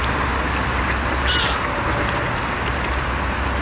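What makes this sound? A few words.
waterbirds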